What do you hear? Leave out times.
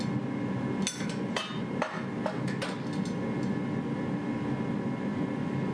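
Gas forge running with a steady, loud noise.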